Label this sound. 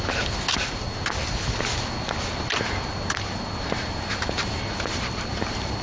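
footsteps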